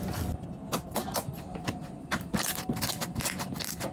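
Hands squeezing and stretching a soft, putty-like dough, giving irregular sticky clicks and pops, several a second at times.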